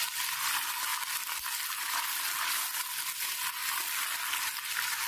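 Ginger-garlic paste sizzling steadily in hot oil with fried onions in a wok, stirred with a wooden spatula.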